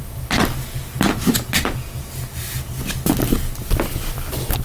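Tap shoes striking a plywood board as the dancer steps into place: about six sharp, irregular clicks, the loudest about half a second in.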